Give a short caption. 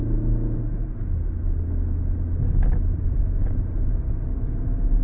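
Car engine and road noise heard from inside the cabin while driving, the engine note rising several times as the car accelerates.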